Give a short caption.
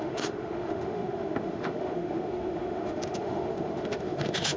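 Metal hand tools and pump parts clinking and knocking against the diesel injection pump and the bench vise during disassembly: a dozen or so short, sharp clicks scattered over a steady low hum.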